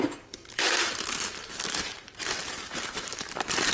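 Clear plastic parts bag crinkling and rustling as it is handled, in irregular bursts with a sudden loud crackle about a second in.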